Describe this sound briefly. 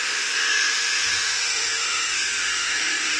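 Electric dog grooming clippers running with a steady buzz as they shave through a dog's matted coat.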